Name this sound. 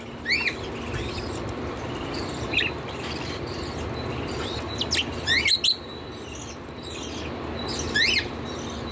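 cockatiel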